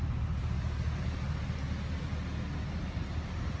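Steady low rumble of motor-vehicle noise, with no distinct events.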